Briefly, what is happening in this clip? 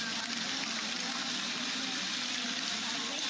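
Steady, dense clatter and whir of motorised LEGO Technic Great Ball Contraption modules moving many small plastic balls.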